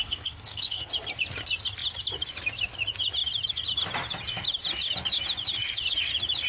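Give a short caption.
Young chicks peeping: many short, high cheeps.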